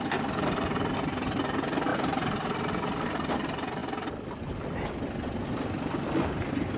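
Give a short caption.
Boat engine running steadily, with irregular knocks and clatters over it and several louder bursts of noise.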